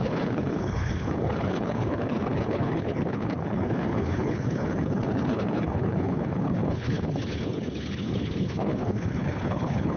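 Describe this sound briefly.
Motorcycle engine running steadily while riding, with road noise from the tyres.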